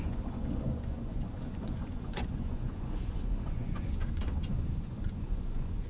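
Steady low road and engine rumble heard inside a moving car's cabin, with a few faint clicks scattered through it.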